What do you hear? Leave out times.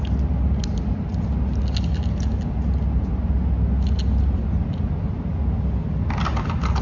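Hard plastic toy food pieces clicking and tapping together as toy burger slices are handled and stacked.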